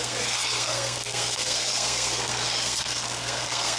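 Croissant dough sizzling on a hot waffle iron plate as it is pressed flat with metal tongs, a steady hiss with a couple of short clicks.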